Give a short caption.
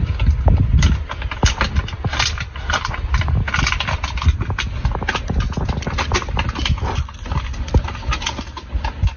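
Paper collector's guide leaflet being handled: irregular small rustles, clicks and light knocks over a steady low rumble.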